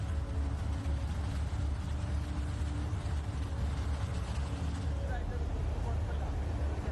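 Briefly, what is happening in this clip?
Loud, steady rush of a flood torrent with a heavy low rumble.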